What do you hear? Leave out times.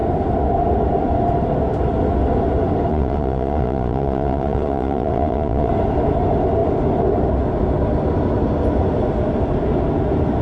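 Shinbundang Line subway train running at speed through a tunnel: a loud, steady running noise with a constant hum held through it.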